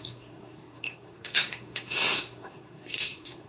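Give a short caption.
Snow crab leg shells cracking and snapping as they are broken apart by hand: a series of sharp cracks.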